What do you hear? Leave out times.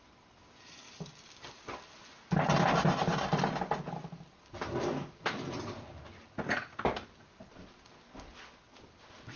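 Kitchen tap running into a sink while utensils are washed.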